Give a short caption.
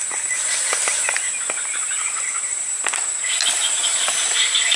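Tropical forest ambience: a steady high-pitched insect drone with scattered bird chirps, and sharp clicks and snaps throughout.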